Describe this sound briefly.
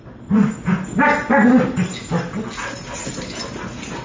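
Two dogs squabbling over rawhide chews.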